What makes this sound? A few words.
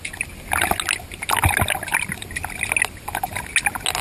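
water splashing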